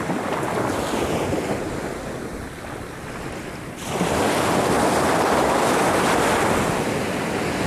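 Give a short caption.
Ocean surf.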